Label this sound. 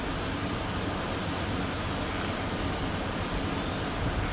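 pickup truck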